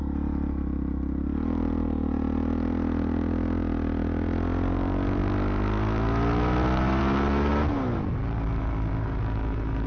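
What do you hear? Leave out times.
Suzuki DR-Z400SM's single-cylinder four-stroke engine pulling on the road.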